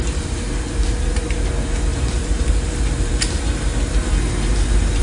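Steady low machinery hum with a faint steady tone, the background of a ship's engines and ventilation. A short click about three and a half seconds in as the pressure gauge is fitted to the SCBA bottle valve.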